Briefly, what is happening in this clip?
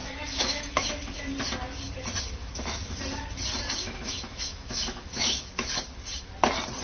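Wooden spatula stirring and scraping desiccated coconut around a black kadai as it roasts in ghee.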